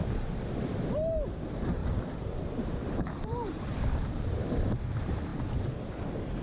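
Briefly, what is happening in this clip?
Rushing water of a river rapid, with wind buffeting the microphone.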